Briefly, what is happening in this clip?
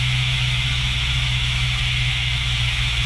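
Single-engine light aircraft's piston engine and propeller running steadily at reduced power on the landing approach, with a steady rushing hiss.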